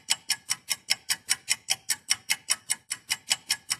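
Rapid, evenly spaced clock-like ticking, about five sharp ticks a second, keeping a steady beat.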